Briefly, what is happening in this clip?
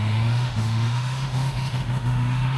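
Off-road 4x4 truck's diesel engine revving hard and repeatedly.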